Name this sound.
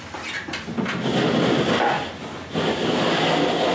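drywall knife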